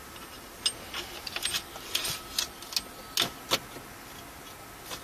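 Scattered light clicks and ticks of the metal oil dipstick on a Mercedes ML320 CDI knocking in its tube as it is wiped, pushed back in and drawn out to check the oil level, with two sharper clicks a little past the middle.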